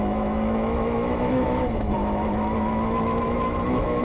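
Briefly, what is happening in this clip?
Peugeot 106 rally car's engine at full stage pace, heard from inside the cabin: revs held high and steady for long stretches.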